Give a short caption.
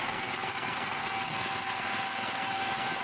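VST Shakti power tiller's single-cylinder diesel engine running steadily under load as its rotary tines churn the soil, with a constant whine over the engine noise.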